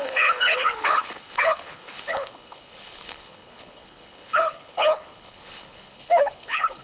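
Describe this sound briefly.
Hunting beagles barking and baying in short calls.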